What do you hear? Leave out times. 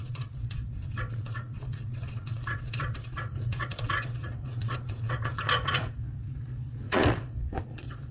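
Socket ratchet clicking in runs as nuts on the front catalytic converter at the exhaust manifold are loosened, with a few sharp metallic clinks of the tool against the metal.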